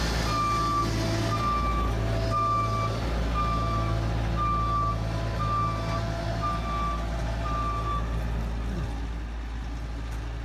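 Bobcat Toolcat utility vehicle backing up: its backup alarm beeps steadily, about three beeps every two seconds, over the running diesel engine. The beeping stops about eight and a half seconds in while the engine keeps running.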